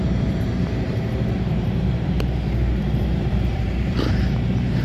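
Steady low mechanical hum, with a short scuff about four seconds in.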